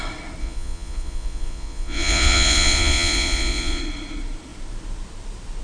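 A woman's slow, deep breathing: one breath trails off in the first second, then a longer breath comes from about two seconds in to about four and a half seconds in.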